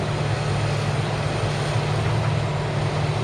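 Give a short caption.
Caterpillar 973C track loader's diesel engine running steadily as the loader pushes down small burnt trees.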